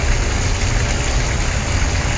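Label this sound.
background noise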